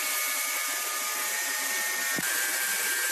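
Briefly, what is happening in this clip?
Horizontal band sawmill cutting lengthwise through a large log: a steady mechanical whine over a hiss.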